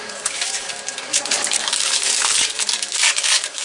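Baseball trading cards and their pack wrapper being handled, crinkling and rustling in a quick run of scratchy sounds that builds up about a second in and is loudest in the second half.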